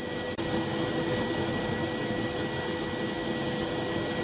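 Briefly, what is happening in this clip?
Turboprop aircraft in flight: a steady engine and propeller drone with a constant high whine over it.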